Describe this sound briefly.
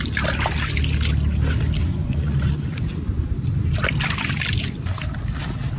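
Water trickling and splashing, with irregular small wet clicks as hands work soft mud and water around bamboo tube traps set in a muddy hole. A steady low rumble runs underneath.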